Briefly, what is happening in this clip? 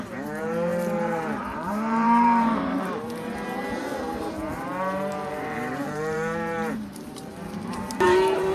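A herd of cattle, cows and calves, mooing without a break, many calls overlapping one another.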